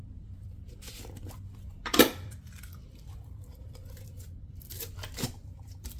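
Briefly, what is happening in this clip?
Slime being squeezed and tipped out of plastic tubs into a stainless steel bowl: scattered sticky crackles and plastic rustling, with a few sharp clicks or knocks.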